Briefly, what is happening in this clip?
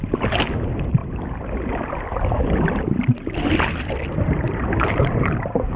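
Muffled rushing and gurgling of water heard underwater through a waterproof camera housing as a swimmer moves through a pool, with scattered knocks.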